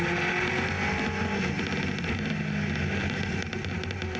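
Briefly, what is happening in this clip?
Racing sidecar outfit's engine heard from its onboard camera, loud and continuous, the revs climbing and falling several times as it accelerates and slows, over a steady rushing noise.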